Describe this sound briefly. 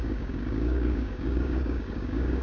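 BMW S1000RR superbike's inline-four engine running at low revs as the bike rolls slowly.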